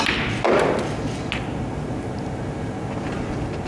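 Snooker balls clicking: the cue tip strikes the cue ball, then the cue ball hits a red with a sharp, louder click that rings briefly as the red is potted. A fainter click follows a second later.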